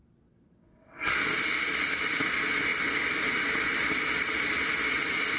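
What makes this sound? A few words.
rocket motor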